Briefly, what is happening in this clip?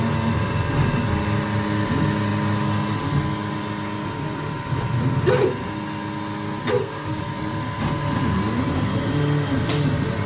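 UP BOX 3D printer at work: its stepper motors whine in tones that rise and fall and hold steady as the print head travels back and forth laying down the part, over a steady fan tone.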